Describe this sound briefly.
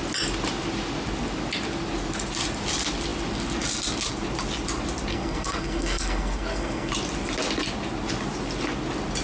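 Close-mic eating sounds: crunching and chewing of crisp fried chicken, with wet mouth smacks and finger-licking, as scattered short clicks and crackles over a faint steady hum.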